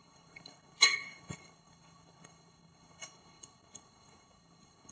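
One sharp clink of kitchenware about a second in, ringing briefly, then quiet with a few faint ticks and clicks.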